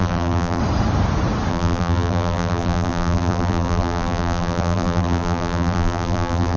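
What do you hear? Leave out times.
Steady outdoor background rumble of distant road traffic, with a faint, steady high-pitched tone above it.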